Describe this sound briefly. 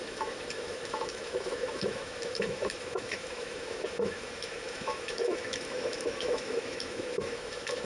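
Underwater sound through a speargun-mounted camera's housing.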